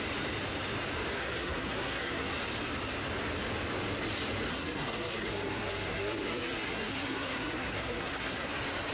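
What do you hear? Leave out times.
Double-stack intermodal freight train's container cars rolling past: a steady rumble and clatter of steel wheels on the rails that does not let up.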